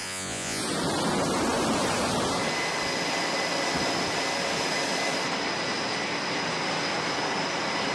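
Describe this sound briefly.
Jet aircraft noise around F/A-18 Hornets, from inside the cockpit and on a carrier flight deck, changing abruptly several times.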